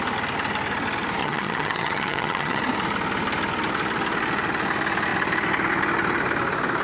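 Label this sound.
tractor engine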